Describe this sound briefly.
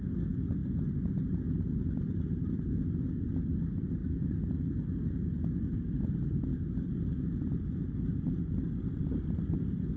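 Race powerboat engines running slowly at low revs: a steady, loud, low rumble with a faint rapid ticking over it.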